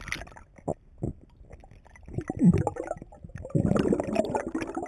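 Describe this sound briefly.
Water heard through an underwater GoPro.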